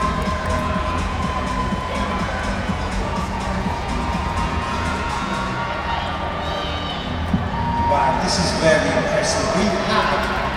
Stadium Mk, Stadium Way West, Bletchley, Milton Keynes, UK - mk marathon ...
mk marathon ... close to finish in the stadium mk ... dpa 4060s clipped to bag to zoom h5 ... plenty of background noise ... levels all over the place ... two family members took part in the super hero fun run ... one member took part in the marathon ...
South East England, England, United Kingdom, 2 May